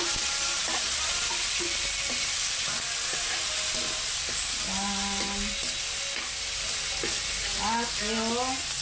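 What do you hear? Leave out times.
Vegetables sizzling in hot oil in a metal wok while a metal spatula stirs and scrapes them around, with scattered sharp clicks of the spatula against the pan.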